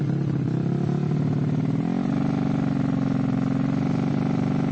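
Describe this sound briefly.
Yamaha Jupiter Z single-cylinder four-stroke, bored to 130 cc with a PWK 32 carburettor and JRM exhaust, running steadily at a raised idle.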